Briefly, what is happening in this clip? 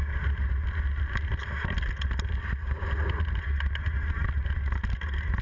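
Mountain bike rolling over a dirt singletrack, heard through a handlebar-mounted camera: a steady low rumble of trail vibration and wind on the microphone, with many small knocks and rattles from the bike.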